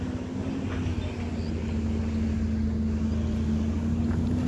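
A steady, low engine-like hum with a slight waver, over outdoor background noise, growing slowly louder.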